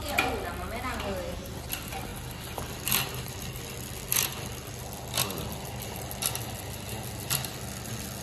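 Canyon Aeroad road bike drivetrain turned by hand on a work stand: the chain runs over the spinning cassette, and a sharp click comes about once a second. This is the noise being chased, which is put down to a part that is too big.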